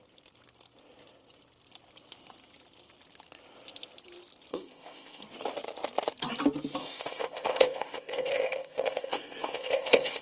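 Hot water pouring and pattering over the head of a small air-cooled diesel engine, faint at first. About four and a half seconds in, louder irregular rustling and clicks of hands handling the engine take over.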